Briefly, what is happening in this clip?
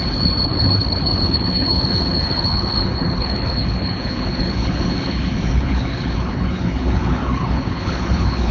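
Freight train's intermodal container cars rolling past with a steady rumble.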